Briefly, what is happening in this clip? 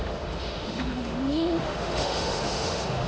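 Cats in an aggressive confrontation between an adult calico and a frightened kitten: two low, drawn-out cat yowls.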